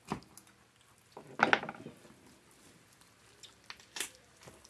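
Knife cutting through the neck joint of a hog carcass as it is bent over to dislocate: a knock just after the start, a louder burst about one and a half seconds in, and a few sharp clicks near the end.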